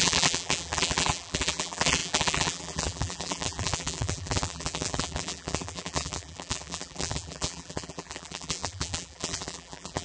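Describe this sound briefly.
Consumer firework cakes and fountains going off.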